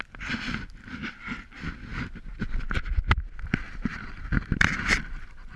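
Crunching and scuffling in fresh snow, a rapid uneven run of knocks and crackles, with low rumble from wind and handling on the microphone.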